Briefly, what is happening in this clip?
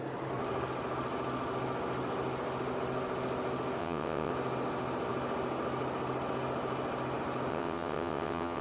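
Electric sewing machine stitching through quilt fabric at a steady fast speed.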